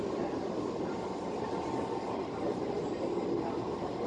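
SMRT Kawasaki C151 metro train running at speed, heard from inside the passenger car: a steady rumble of wheels on rail and running gear, even in level throughout.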